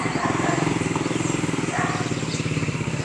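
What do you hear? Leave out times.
Outdoor background noise.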